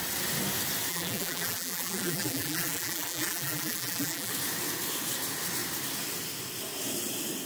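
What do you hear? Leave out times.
Pressure washer wand spraying hot water with detergent onto a semi truck's cab and side panels.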